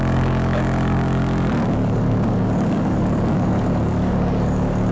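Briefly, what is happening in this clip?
Heavy hip-hop bass from two 10-inch MTX Jackhammer subwoofers driven by a Jackhammer JH600 amplifier, heard from outside the car and deliberately distorted in editing to avoid a copyright claim.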